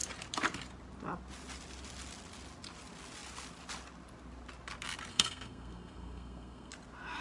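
Aluminium foil crinkling and crackling as a foil food wrap is pulled open, then faint scattered clicks. A short hummed voice sound comes near the end.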